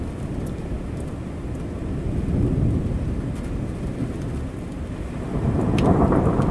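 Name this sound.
thunderstorm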